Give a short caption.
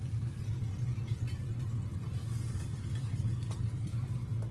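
Steady low rumble of kitchen equipment at a dorayaki griddle, with faint sizzling of batter cooking on the hot plate. A few light knocks of the lid and utensils come through it.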